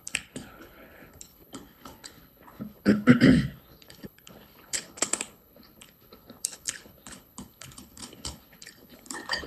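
Close-up eating sounds of someone eating noodles: chewing and wet mouth smacks with many short, sharp clicks, loudest a little past three seconds in and again around five seconds.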